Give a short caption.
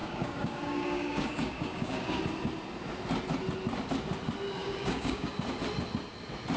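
Nankai electric commuter train pulling out along the platform. Its traction motors whine, rising in pitch as it picks up speed, and the wheels clack repeatedly over the rail joints.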